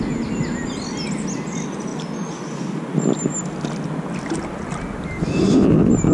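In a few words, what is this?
water splashing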